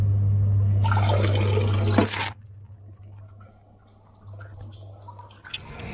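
Bidet attachment on a toilet seat turned on by its dial: water spray hisses for about a second and a half, starting about half a second in, over a steady low hum that drops away soon after.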